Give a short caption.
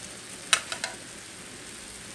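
Sausages sizzling and bubbling in a frying pan with a shallow layer of juice.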